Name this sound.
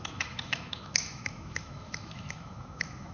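straw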